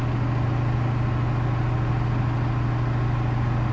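A steady, unchanging low hum, like a running motor or appliance.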